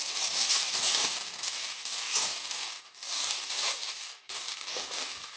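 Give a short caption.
Aluminium foil crinkling and crackling as hands fold and crimp a double layer of it tightly around ribs.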